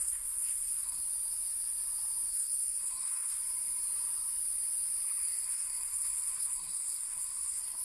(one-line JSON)
{"title": "明峰村, Beinan Township - Birdsong and Frogs", "date": "2014-09-07 07:59:00", "description": "In the morning, Birdsong, Frogs, Traffic Sound", "latitude": "22.87", "longitude": "121.10", "altitude": "277", "timezone": "Asia/Taipei"}